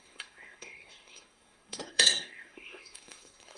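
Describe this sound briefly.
Metal cutlery clinking against tableware.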